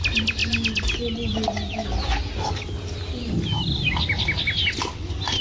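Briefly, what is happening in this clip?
Small songbirds chirping.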